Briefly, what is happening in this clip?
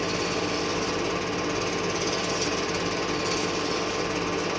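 A home-movie film projector running, a steady rapid mechanical clatter with a constant motor hum.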